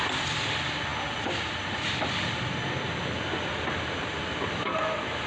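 Steady machine-shop din with a few sharp metal clinks at irregular intervals, as a piston pin bushing is pressed into a connecting rod's small end with a hand-operated rack-and-pinion arbor press.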